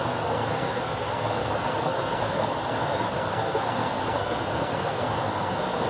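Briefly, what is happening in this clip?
Small waterfall cascading over rock ledges into a pool: a steady, unbroken rush of falling water.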